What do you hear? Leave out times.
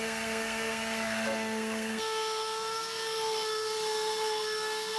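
Electric orbital finishing sander running on birch plywood: a steady motor hum with a rasping pad. Its pitch and tone jump abruptly several times.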